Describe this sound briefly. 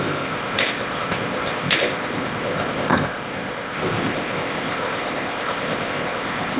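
Plastic lunch-box containers being handled while a tiffin is packed: a few light clicks and knocks.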